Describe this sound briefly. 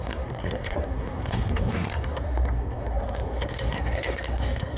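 A bag crinkling in irregular bursts as it is handled.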